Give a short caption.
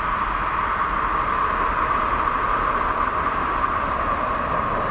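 Jet engine noise from a departing Boeing 737-700, whose CFM56-7B turbofans are at takeoff power as it climbs out.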